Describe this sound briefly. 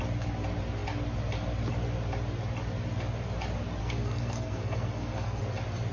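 Small irregular clicks and light rustling of a sheet of origami paper being folded and creased by hand, over a steady low hum.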